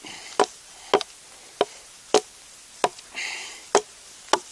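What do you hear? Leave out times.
Hatchet chopping along the flat face of a split log half, hewing it roughly smooth.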